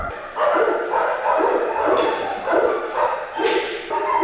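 Several dogs barking over and over in a kennel room, the barks overlapping at about two a second.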